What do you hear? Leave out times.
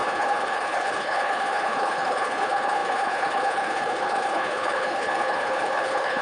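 Vintage film projector running: a steady mechanical whir with several steady tones whose pitch drifts slightly.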